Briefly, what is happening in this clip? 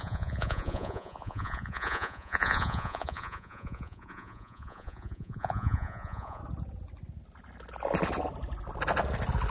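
Shallow lake water sloshing and splashing while a lure is worked across the surface.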